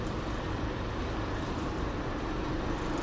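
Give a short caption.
Steady road traffic on a busy city street: continuous engine and tyre noise from passing vehicles.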